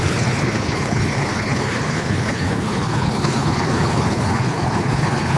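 City street traffic noise: a steady low hum of vehicles on the road.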